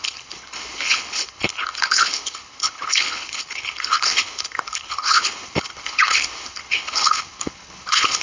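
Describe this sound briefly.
Glossy slime being pressed and squeezed by hand out of the cells of a plastic tray.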